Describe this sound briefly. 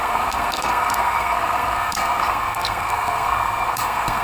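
Steel lock pick clicking and scratching in the keyway of an old brass padlock while probing for the shackle bypass: a few sharp clicks.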